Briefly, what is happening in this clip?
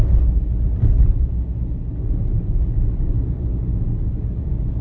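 Steady low road and engine rumble inside a moving car's cabin while driving.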